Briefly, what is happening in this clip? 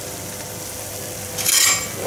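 A metal spatula scraping and rasping against a stoneware baking stone as crisp baked pizza sticks are pushed and lifted.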